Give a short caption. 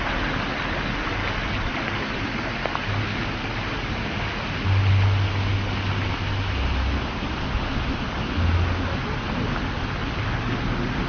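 Steady rushing outdoor noise, even throughout.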